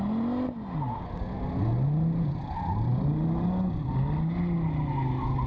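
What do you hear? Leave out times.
A drift car's engine revving up and down over and over as the car slides, with tyre squeal.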